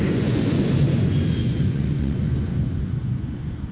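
Loud, dense rushing rumble from the soundtrack, fading away over the last second or so.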